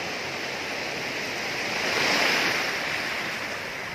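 Sea waves washing onto the shore: a steady hiss that swells to a peak about halfway through and then eases off.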